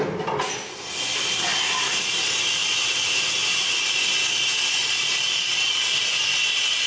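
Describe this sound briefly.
Fadal 3016 vertical machining center running under power.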